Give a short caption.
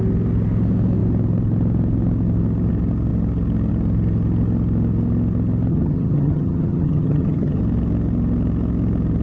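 Triumph Scrambler 1200 XC's 1200 cc parallel-twin engine running steadily at cruising speed, heard from the rider's seat.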